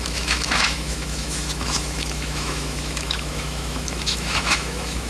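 Room tone of an old recording: a steady low electrical hum and hiss, with scattered small clicks and rustles, a short cluster of them about a second in.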